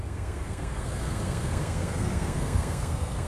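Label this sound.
train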